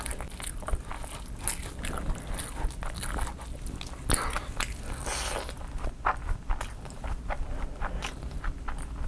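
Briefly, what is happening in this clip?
Close-miked eating sounds of chicken fried rice, chicken lollipops and egg curry eaten by hand: chewing and biting, with many short wet clicks, smacks and soft crunches at an irregular pace.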